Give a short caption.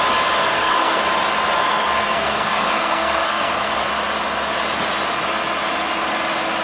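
Kubota ARN460 combine harvester's diesel engine running loud and steady as the machine drives on its crawler tracks, with a faint steady mechanical whine over the engine noise.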